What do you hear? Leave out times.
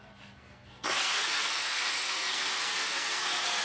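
Corded Makita electric chainsaw cutting into a wood block, its motor pitch wavering as the chain bites and eases.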